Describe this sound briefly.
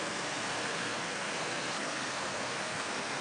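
Waterfall and rocky cascade: a steady rush of white water over rocks.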